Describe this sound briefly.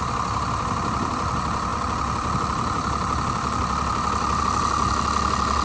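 8.3-liter Cummins turbodiesel in a fire truck idling steadily and smoothly, heard close up in the engine bay, with a steady whine over the engine noise.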